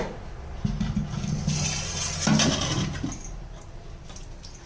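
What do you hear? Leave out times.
Stainless steel kitchen vessels being handled: light metal clinks, knocks and scrapes of a steel plate and pot.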